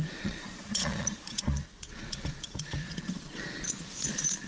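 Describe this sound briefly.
Metal climbing hardware and rope being handled on a tree-climbing harness: irregular clicks and clinks of carabiners and a rope-climbing device, with dull knocks.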